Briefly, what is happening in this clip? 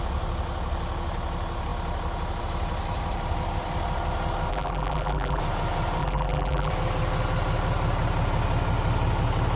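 Cummins ISM 10.8-litre inline-six diesel in a dump truck idling steadily.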